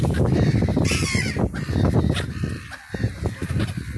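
A flock of black-headed gulls calling as they wheel close overhead, over a heavy low rumble of wind on the microphone that eases off in the last couple of seconds.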